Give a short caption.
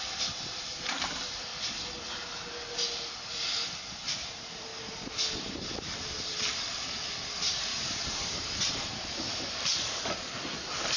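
A steam locomotive running past close by, its wheels clicking over the rail joints over a low rumble.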